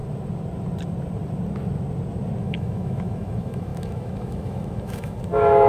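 Low steady rumble of an approaching freight train, then near the end a locomotive air horn suddenly sounds loudly, a chord of several notes.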